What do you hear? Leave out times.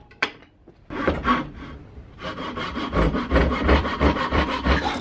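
Knocks and clatter of wood and metal as a small electric motor and its belt are set up on a wooden stand, with a stretch of dense rattling and some scattered clicks.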